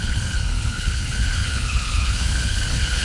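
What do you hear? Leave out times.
HGLRC Petrel75 micro drone's motors and propellers whining in flight, a steady high whine whose pitch wavers down and back up with the throttle.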